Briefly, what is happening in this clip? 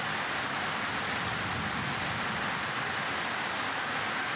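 Heavy rain pouring down and floodwater rushing past, a loud, steady hiss.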